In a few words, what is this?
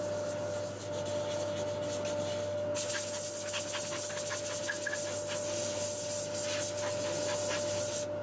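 wood lathe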